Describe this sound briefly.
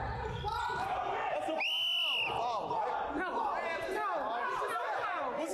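A basketball dribbled on a hardwood gym floor while players shout and laugh.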